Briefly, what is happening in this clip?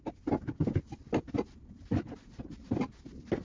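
Irregular knocks and light clatter of someone moving about a hard-floored room: footsteps, and items being picked up and set down on a counter and shelves.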